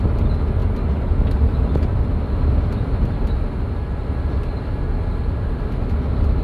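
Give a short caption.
Steady low rumble of a bus's engine and tyres, heard from inside the cabin while it drives along a mountain highway.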